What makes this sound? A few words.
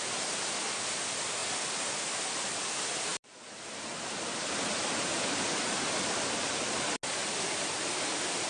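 waterfall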